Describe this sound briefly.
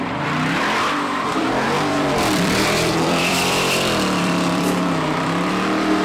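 Dodge Charger's 5.7-litre V8 revving hard, its pitch rising and falling, under loud tyre squeal as the rear tyres spin in donuts and a smoky burnout.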